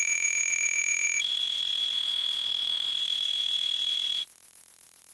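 A pair of steady pure sine tones, the random-frequency signals drawing a Lissajous figure on a software oscilloscope emulator. About one and a half seconds in they jump together to a new, higher pair, and near the end they cut off suddenly.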